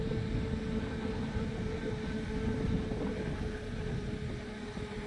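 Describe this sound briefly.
Wind rushing over the microphone of a camera on a moving bicycle, with the rumble of tyres on the paved trail and a steady hum throughout.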